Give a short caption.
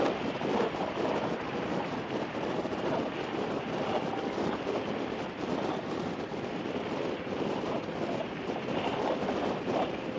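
Harley-Davidson motorcycle riding at road speed, heard as a steady rush of wind noise on the microphone.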